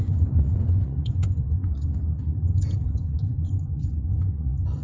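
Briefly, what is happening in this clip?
Steady low rumble of a car's road and engine noise heard from inside the cabin while driving slowly, with scattered faint clicks and crackles over it.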